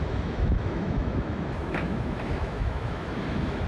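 Wind on the microphone outdoors: a low, uneven rumble under a soft, steady hiss.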